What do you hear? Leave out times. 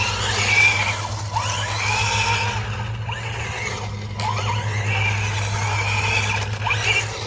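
BWINE Q111 1:12-scale RC tank driving on asphalt: its electric drive motors and tracks run loudly with a steady hum. A whine rises and falls with the throttle, and there are several brief drops as it stops and changes direction.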